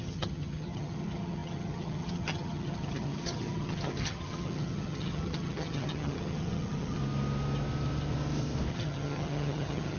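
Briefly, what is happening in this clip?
Car engine and road noise heard from inside the cabin while driving, the engine note rising as the car gathers speed and falling as it slows.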